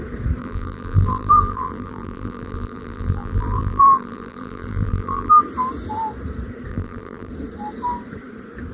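Honey bees buzzing in a low steady hum around a hive box, freshly dumped from a cutout and not yet settled. Short high whistle-like chirps, some sliding in pitch, come every second or so, with a few low bumps of wind or handling.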